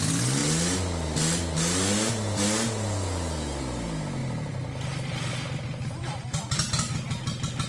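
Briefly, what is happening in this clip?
A new small diesel boat engine, just pull-started, running steadily with fast firing pulses.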